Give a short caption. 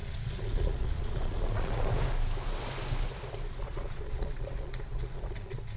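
Jeep Wrangler's engine running at low revs as it crawls along a dirt trail, with low wind rumble on an exterior microphone.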